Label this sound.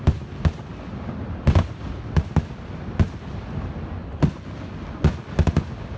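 fireworks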